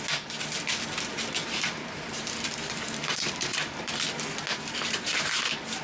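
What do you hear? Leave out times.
A paper template being worked off a floral foam round, with a scatter of short paper rustles and crinkles and small clicks as it is unpinned and handled.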